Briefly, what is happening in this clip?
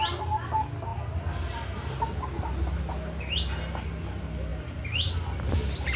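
Birds chirping.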